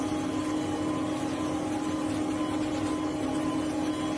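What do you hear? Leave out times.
Oil drilling rig floor machinery running: a loud, steady drone of engines and hydraulics with a constant humming tone.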